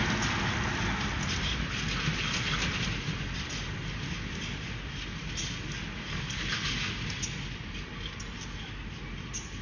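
A train running on the tracks, its rumble fading steadily as it moves away, with scattered sharp clicks of wheels over the rails.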